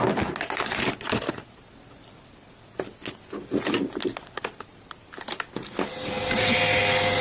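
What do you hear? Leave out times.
Plastic packaging crinkling, with sharp clicks as the circuit board and a clear plastic case are handled.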